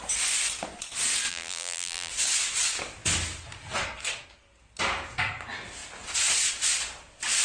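Hand broom sweeping a floor: quick repeated brushing strokes, two to three a second, breaking off briefly about halfway through.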